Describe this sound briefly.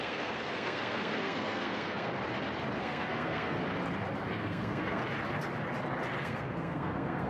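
Sukhoi Su-22M4 fighter-bombers in flight, their single Lyulka AL-21F-3 afterburning turbojets giving loud, steady jet noise as they pass overhead.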